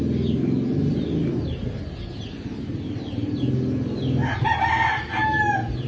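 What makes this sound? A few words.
rooster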